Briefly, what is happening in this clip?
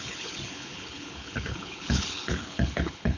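Wooden spatula stirring chickpea gravy in a nonstick pan over a faint simmering hiss.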